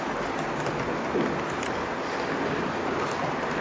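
A few faint, scattered keystrokes on a computer keyboard over steady room hiss, with one faint short low sound about one and a half seconds in.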